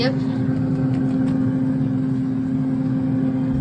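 Air fryer running while it cooks, its fan giving a steady hum with one strong tone over a low rumble.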